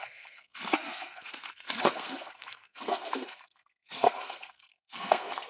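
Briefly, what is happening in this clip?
Muddy water being bailed out of a mud hole with a steel bowl.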